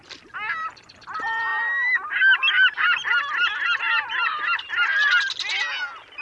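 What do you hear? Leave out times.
A flock of birds calling.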